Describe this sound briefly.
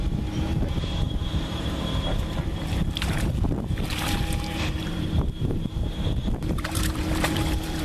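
A boat's motor running steadily as the boat moves across the water, with water rushing and splashing alongside and wind on the microphone.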